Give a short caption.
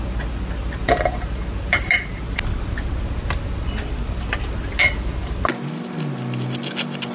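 A few scattered sharp clicks and knocks of kitchen handling.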